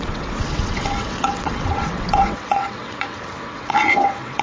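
Tadka of hot oil with mustard seeds, curry leaves and dried red chillies poured into a steel pot of dal, sizzling faintly, with a run of light metallic clinks from the pan and spoon against the pot.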